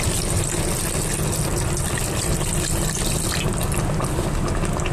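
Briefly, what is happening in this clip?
Water poured from a glass into a pressure cooker of spiced chicken curry, a soft trickling splash in the pan.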